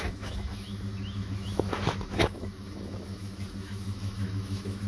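An engine running steadily at idle, a low even hum, with a couple of light knocks about two seconds in.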